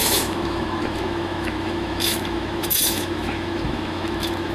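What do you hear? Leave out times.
Spaghetti being slurped off a fork in short bursts.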